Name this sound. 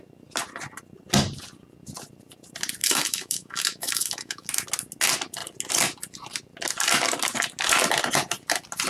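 card pack wrapper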